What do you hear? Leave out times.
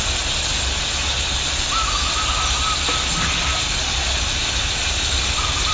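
Steady soft hiss of water trickling over a stone basin water feature, with a few faint short high notes and a couple of small clicks.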